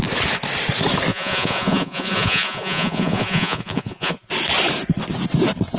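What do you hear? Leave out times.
Handling noise from a Snap Circuits kit's cardboard box being opened and its parts tray moved.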